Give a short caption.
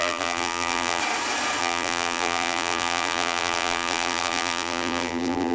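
Bandsaw resawing a board into a 3/8-inch veneer.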